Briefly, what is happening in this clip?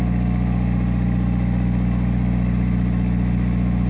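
Subaru WRX's turbocharged 2.0-litre flat-four running a steady, loud cold-start high idle, heard at the tailpipe through a Grimmspeed catted J-pipe and Carven cat-back exhaust; the idle is held up while the oil is still cold.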